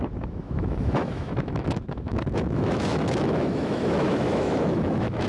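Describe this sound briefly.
Wind buffeting the microphone of a camera moving at road speed, over a low rumble of vehicle and road noise.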